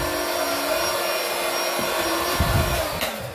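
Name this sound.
electric motor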